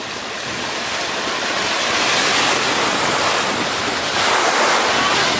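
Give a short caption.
Ocean surf washing onto a sandy beach.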